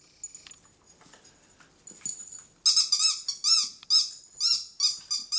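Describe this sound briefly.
Dog squeaky toys squeaking over and over as Italian greyhounds bite and chew them: quick runs of short, high-pitched squeaks.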